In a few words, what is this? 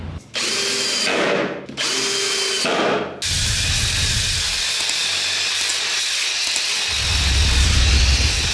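angle grinder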